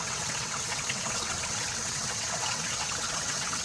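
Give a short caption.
Steady sound of running water in a fish pond, even and unbroken.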